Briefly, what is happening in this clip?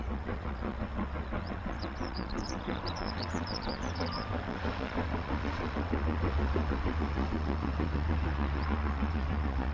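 Steam locomotive approaching under steam.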